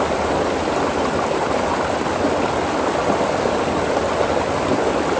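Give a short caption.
Stream water flowing over and between rocks: a steady, even rush of water with no breaks.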